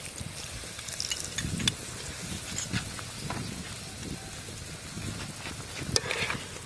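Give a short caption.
Pork, bell peppers and onion sizzling in a wok.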